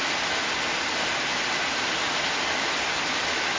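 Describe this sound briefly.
A steady, even hiss, with two faint high steady tones above it; no knock or tap from the kite-making stands out.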